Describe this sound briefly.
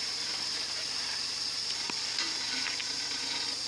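Tyres of a Suzuki Samurai crawling slowly over loose rock, with stones and gravel cracking and popping under them in scattered sharp clicks, over a steady high hiss.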